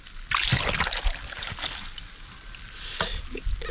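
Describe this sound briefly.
Scattered knocks and clatter of kitchen work.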